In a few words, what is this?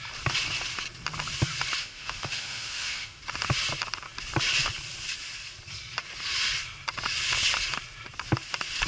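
skis on snow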